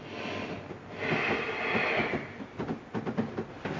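A man's long breath out through the nose, then a run of small clicks and taps as he works a small hand tool at the tub's shower valve.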